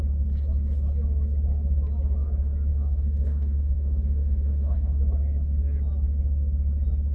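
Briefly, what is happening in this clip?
BMW E36 320i 24-valve straight-six idling steadily while the car waits at a hill-climb start line, heard from inside the cabin.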